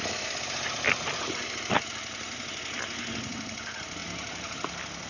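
Motorcycle engines idling steadily, with two short clicks about a half and one and a half seconds in.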